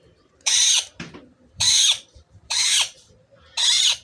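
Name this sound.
parrot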